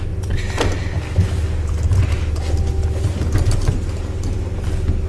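Typing on a computer keyboard: scattered key clicks over a steady low hum.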